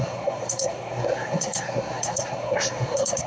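Computer mouse buttons clicking: short, sharp, faint clicks, many in quick pairs, coming every half second to a second, over a faint steady hum.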